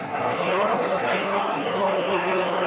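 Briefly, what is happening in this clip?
Sukhoi Superjet 100's twin SaM146 turbofan engines at high power as the airliner climbs steeply overhead: a loud, steady jet rush with a whine of several held tones.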